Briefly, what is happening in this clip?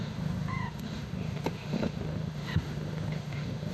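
Mother cat purring steadily while nursing her twelve-day-old kittens.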